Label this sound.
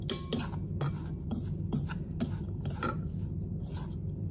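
chopsticks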